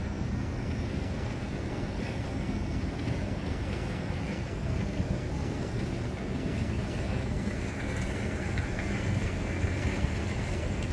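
Wall-mounted outdoor air-conditioner condensing units running with a steady low hum and rushing fan noise.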